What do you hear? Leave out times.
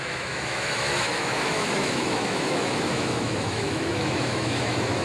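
A pack of dirt late model race cars with V8 engines running together as a field.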